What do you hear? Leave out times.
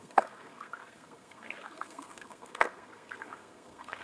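Canoe paddling: a wooden paddle dipping and pulling through calm river water.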